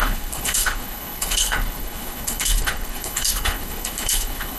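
Computer mouse and keyboard clicking irregularly, about a dozen short sharp clicks, over a faint low hum.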